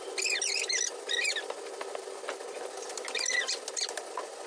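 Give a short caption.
Rustling of cloth and soft thumps and taps as pillows, cushions and quilts are handled and stacked while a bed is made, in short irregular bursts.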